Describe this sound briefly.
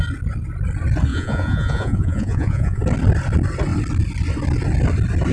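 Wind rumbling irregularly on the microphone of a moving motorcycle, over road and tyre noise on a wet road.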